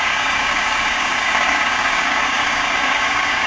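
Fidget spinner spinning on its ball bearing, giving a steady even whir.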